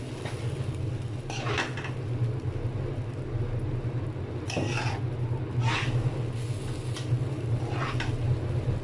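Metal spatula stir-frying rice in a metal pan, with irregular scrapes and clinks against the pan, the sharpest about one and a half seconds in, over a steady low hum.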